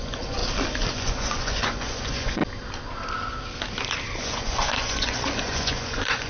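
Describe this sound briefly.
Close-up eating sounds of two people biting and chewing fried chicken feet, with many small scattered clicks and crunches.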